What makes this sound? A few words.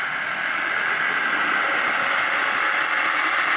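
train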